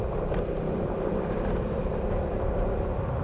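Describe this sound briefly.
Yamaha XMAX scooter's single-cylinder four-stroke engine running under way, its note swelling and easing a little with the throttle, over a steady low rumble of wind and road noise at the onboard microphone.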